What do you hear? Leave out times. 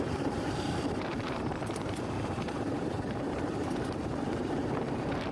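Wind buffeting the microphone over the running engine and tyre noise of a two-wheeler riding along a rough concrete road. The noise is steady and heavy in the low range.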